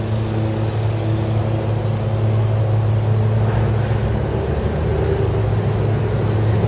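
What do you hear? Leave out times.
Wind buffeting the camera microphones and rustling the plastic-wrapped roofing material, over a steady low hum.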